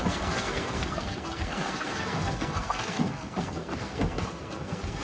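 Sea water splashing and rushing along the stern of a slowly moving sailboat while a swimmer dives under the hull beside it.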